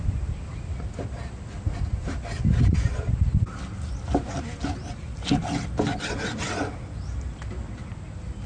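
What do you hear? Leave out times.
A cleaver saws through slabs of raw pork belly on a wooden chopping block. It comes in bursts of quick rasping strokes as the blade works through the rind, with now and then a sharp knock of the blade on the wood.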